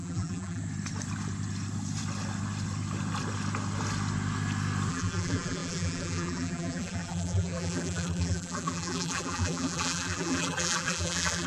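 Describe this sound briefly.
Water sloshing and splashing unevenly as a woven bamboo fishing basket is pushed and scooped through shallow stream water by someone wading, over a steady low motor drone.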